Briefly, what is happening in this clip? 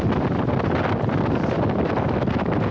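Wind rushing over the microphone of a camera riding on a track bike at racing speed, a steady loud rush that does not let up.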